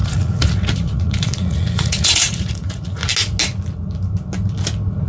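Clear plastic shrink-wrap on a book crinkling and crackling as fingers pick at it and pull it, in irregular crackles with louder bursts a little past two seconds in and again just past three.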